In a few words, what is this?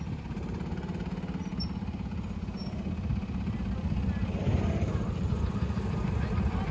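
go-kart engine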